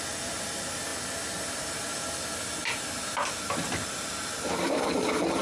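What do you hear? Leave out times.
Wooden pestle grinding a soft paste in a ceramic suribachi mortar: a fast, continuous scraping and rubbing against the ridged bowl.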